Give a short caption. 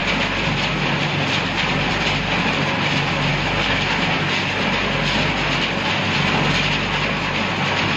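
Machinery running steadily.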